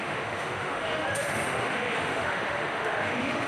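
Steady background noise of a large indoor shopping mall atrium, an even hall murmur with indistinct distant voices, and a brief tap about one and a half seconds in.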